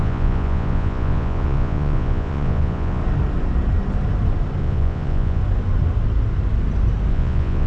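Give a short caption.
Road traffic at a city junction, heard from a car standing at a red light: a steady low rumble.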